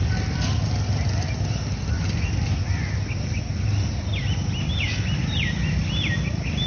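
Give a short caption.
Outdoor background of a steady low rumble.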